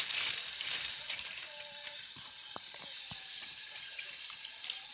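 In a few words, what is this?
toy motor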